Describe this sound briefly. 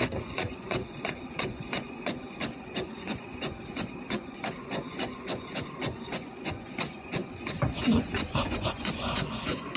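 Inkjet all-in-one printer printing a colour page.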